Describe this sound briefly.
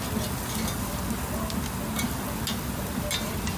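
A knife chopping and scraping grilled king oyster mushroom chunks on a cutting board: scattered sharp taps.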